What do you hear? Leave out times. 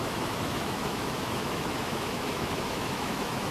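Rushing Himalayan mountain stream pouring over boulders: a steady rush of white water.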